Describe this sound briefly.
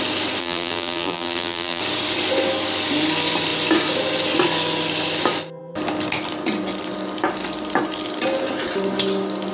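Prawns frying in mustard oil in a kadai, sizzling steadily while a spatula stirs and scrapes them with scattered clicks against the pan. The prawns are being fried until lightly browned.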